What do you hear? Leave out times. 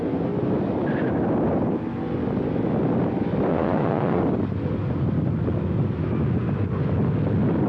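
BMW M3 and M5 engines at a stoplight, revving in short blips.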